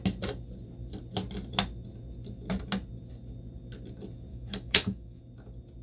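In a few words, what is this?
pump parts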